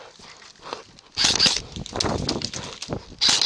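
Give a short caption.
Hurried footsteps with equipment rattling, heard on a body-worn camera, with two short loud bursts of rapid clatter.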